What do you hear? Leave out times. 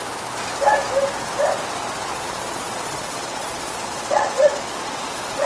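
Short, high-pitched animal calls repeated at irregular intervals, some in quick pairs, over a steady background hiss.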